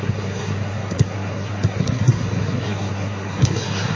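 Footballs being kicked during passing drills: several sharp, irregularly spaced thuds over a steady low hum.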